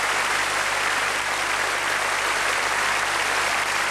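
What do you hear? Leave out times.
Audience applauding.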